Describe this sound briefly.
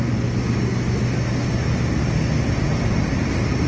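A steady low mechanical hum over a constant background noise, with no distinct events.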